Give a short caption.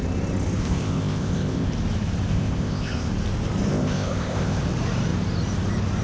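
Quad bike engine running at low, wavering revs while wading through a shallow river, with water rushing and splashing around the wheels.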